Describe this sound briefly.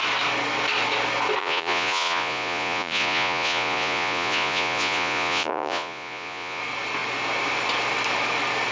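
Knocks and clatter of things being handled and set down over the steady hum of the sawdust stove's inducer blower.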